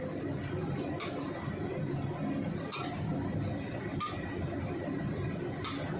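A metal ladle clinks against the side of a stainless steel wok while stirring vegetables: five sharp clinks, about one every second and a half, over a steady low rush.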